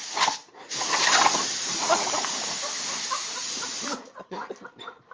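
Compressed air hissing from an air compressor's hose nozzle: a short blast, then a steady blast of about three seconds that cuts off sharply. A dog's short sounds come faintly over the hiss.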